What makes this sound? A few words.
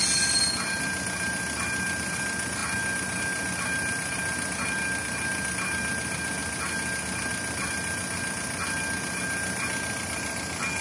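level crossing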